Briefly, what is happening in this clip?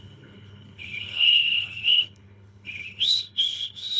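A high whistled tune.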